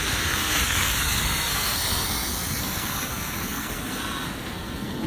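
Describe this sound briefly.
Rain falling steadily, with a low rumble of thunder underneath.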